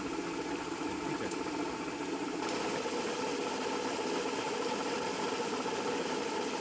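A steady mechanical drone, like an engine running, that shifts in tone about two and a half seconds in.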